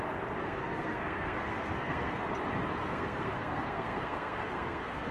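Jet airliner engine noise, a steady even rumble and hiss that neither builds nor fades.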